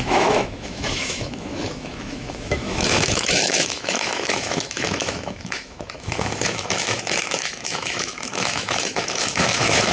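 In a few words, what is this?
plastic bag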